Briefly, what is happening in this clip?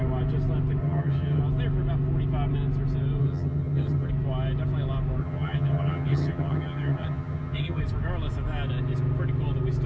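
Car engine and road noise heard from inside the cabin at highway speed.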